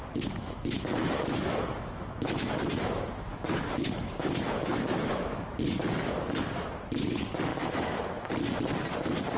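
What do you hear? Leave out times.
Exclusive Fireworks' Dragon's Fury 66-shot firework cake firing, a continuous rapid string of launch bangs and bursting shots with no pause.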